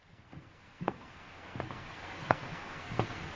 Chaos du Chéran, Sent. de la Passerelle, Cusy, France - Pas passerelle
Traversée de la passerelle du Chéran à Cusy, chaussures de vélo aux pieds.
Auvergne-Rhône-Alpes, France métropolitaine, France, August 2022